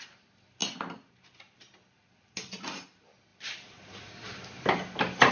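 Perforated steel cable tray and a metal bench vise clanking as the tray is handled and repositioned in the vise. A couple of separate clanks, then a run of rattling knocks that grows louder near the end.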